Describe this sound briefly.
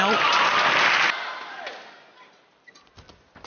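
Badminton doubles rally.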